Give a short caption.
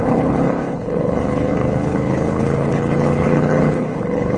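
Exhaust note of the 2024 Ford Mustang GT's 5.0-litre Coyote V8 pulling hard, in about ten rising runs that each break off abruptly.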